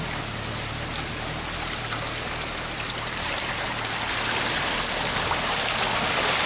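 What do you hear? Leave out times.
Engines of a UAZ van and a Toyota RAV4 on a tow strap running slowly through deep floodwater, with water churning and rushing around the wheels and bodywork.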